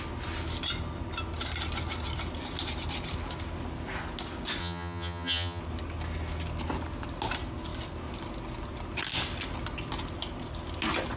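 Knife and carving fork working through a roast chicken on a cutting board: scattered light clicks and scrapes of metal on the board and the bird, with one sharper knock about nine seconds in.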